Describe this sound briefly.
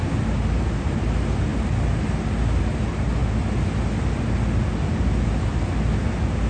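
Steady low roar of city background noise, even throughout with no distinct events.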